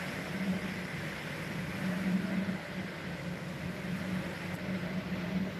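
Hurricane Milton's heavy rain and wind, a steady rushing noise with a low hum underneath that swells and fades slightly.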